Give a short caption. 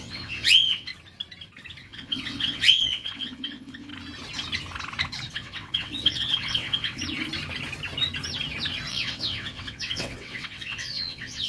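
A flock of Java sparrows chirping.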